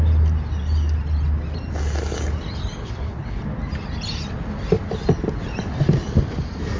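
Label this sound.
aircraft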